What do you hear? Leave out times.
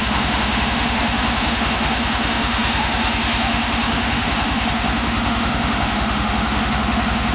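Band sawmill running steadily with a constant low machine hum, its blade hissing as it cuts through a hard teak log; the high cutting noise swells and eases in stretches as the log is fed through.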